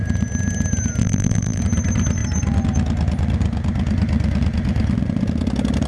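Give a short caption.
Cruiser motorcycle's V-twin engine running while riding in traffic.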